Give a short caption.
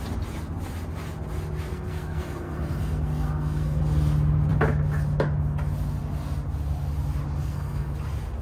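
Soft-bristle brush on a long pole scrubbing painted lap siding and a door frame in repeated rubbing strokes, agitating fly residue loosened by the soft-wash chemical.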